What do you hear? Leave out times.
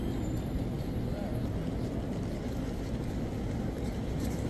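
Outdoor station-forecourt ambience: a steady low rumble of city background noise with faint, indistinct voices of passers-by.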